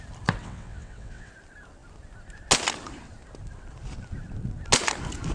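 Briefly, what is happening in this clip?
Geese honking in a passing flock.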